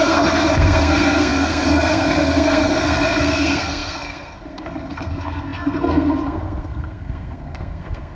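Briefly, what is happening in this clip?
Commercial flushometer toilet flushing.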